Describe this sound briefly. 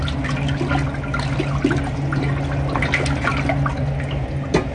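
Water splashing and sloshing in a large stainless steel stockpot.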